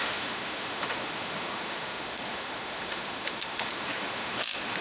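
Screwdriver turning a retaining screw out of an air rifle's plastic stock: a few small, sharp clicks, the loudest a short cluster near the end, over a steady hiss.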